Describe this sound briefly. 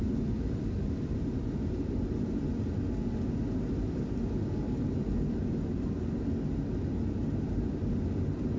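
Steady road and engine noise inside a car driving on a wet highway in heavy rain, the low drone of the tyres on the soaked road and the rain on the car running on unchanged.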